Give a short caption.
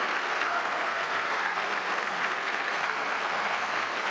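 A large indoor audience applauding steadily and at length, a long ovation for a speaker at the podium.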